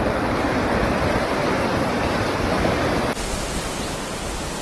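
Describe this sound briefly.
Wind on the microphone over rushing floodwater, a dull noisy rush.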